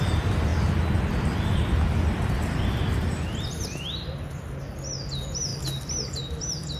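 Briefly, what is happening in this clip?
A small songbird calling.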